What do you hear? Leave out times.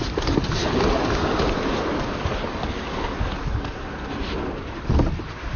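Small surf washing up onto a sandy beach, with wind buffeting the microphone.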